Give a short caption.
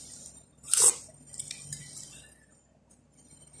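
Close-up eating sounds: a person chewing soft bread.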